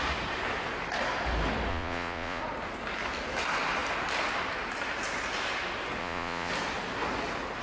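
Ice hockey game din: a steady murmur of crowd and players, broken several times by sharp clacks of sticks and puck.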